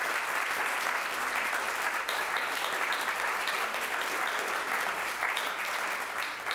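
Audience applause: a seated crowd clapping steadily, thinning out near the end.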